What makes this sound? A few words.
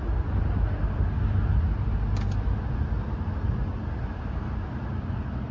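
traffic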